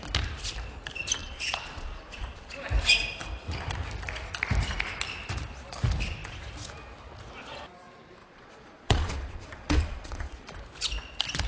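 Table tennis rallies: the ball clicking off the players' bats and the table in quick exchanges. About two-thirds of the way through, the sound cuts abruptly to a new rally.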